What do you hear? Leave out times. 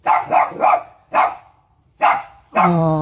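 Pug puppies yapping during rough play, clusters of quick short yips in a row.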